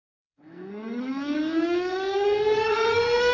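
Siren-like tone winding up: a single pitched tone starts about half a second in, rises in pitch and grows louder, then levels off into a steady tone.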